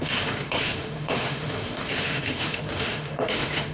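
Wooden spatula stirring and turning a dry mix of nuts and seeds in a stainless steel pan as they dry-roast. The nuts rattle and scrape against the metal, with about five sharper knocks.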